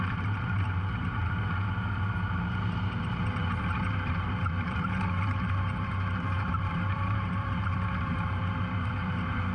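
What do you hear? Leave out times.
Off-road vehicle's engine running at a fairly steady speed, heard from on board while riding a trail, its pitch wavering only slightly.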